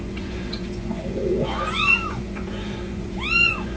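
A very young kitten mewing during a flea bath: high-pitched mews that each rise and fall, about one every one and a half seconds, two of them overlapping about two seconds in.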